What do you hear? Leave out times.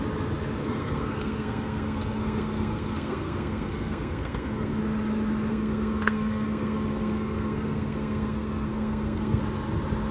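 Steady vehicle noise.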